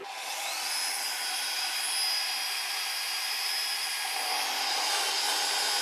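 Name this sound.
hole saw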